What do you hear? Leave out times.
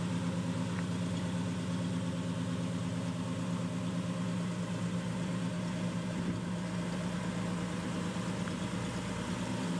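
1970 Dodge D100 pickup's 318 cubic-inch V8 idling steadily.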